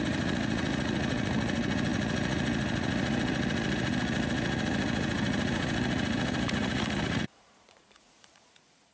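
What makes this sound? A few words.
boat motor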